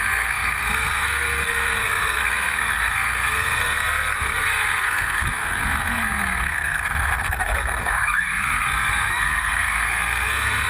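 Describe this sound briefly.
Losi Mini-T electric RC truck heard on board: its motor and gears whine, rising and falling in pitch with the throttle, over a steady rush of road noise.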